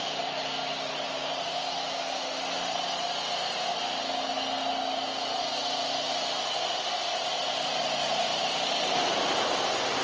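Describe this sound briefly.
High-pressure washer wand spraying water onto a truck's body in a steady hiss.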